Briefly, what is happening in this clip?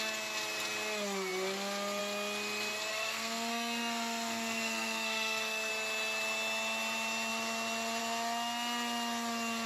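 Handheld router running and routing out a shallow square recess in half-inch plywood: a steady motor whine whose pitch sags and wavers as the bit is pushed through the wood.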